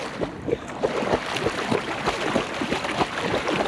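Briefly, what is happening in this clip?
River water sloshing.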